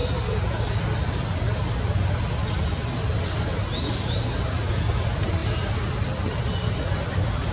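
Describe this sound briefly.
Forest ambience: a steady high-pitched insect drone, with many short chirps sweeping down in pitch scattered over it, typical of small birds calling, above a low even background rumble.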